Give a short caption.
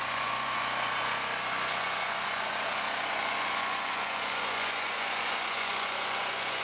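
A portable gasoline generator's engine running on charcoal wood gas (producer gas) from a gasifier, with a steady, even hum that marks a stable run on the gas.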